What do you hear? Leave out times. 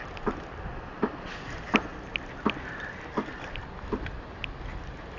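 Baitcasting reel being cranked on a retrieve, with irregular light clicks and knocks from the reel and hands over a steady background hiss.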